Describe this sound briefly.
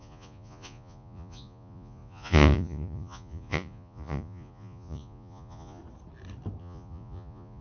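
Light clicks and knocks of a large hollow plastic Godzilla figure being handled.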